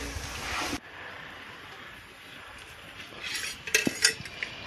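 Metal clinks and knocks from a steel jug and an aluminium basin, a handful of sharp clinks near the end, one ringing briefly.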